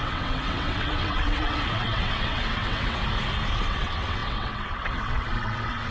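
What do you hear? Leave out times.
Motorcycle engine being ridden hard through streets.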